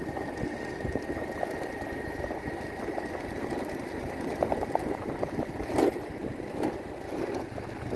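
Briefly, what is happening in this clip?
A motor vehicle's engine running steadily while on the move, with a faint high whine and a few sharp knocks.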